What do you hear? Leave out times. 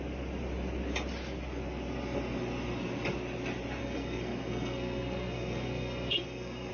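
Hydraulic excavator's diesel engine running steadily under load, heard from the operator's seat.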